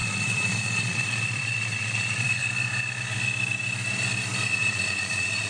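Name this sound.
car engine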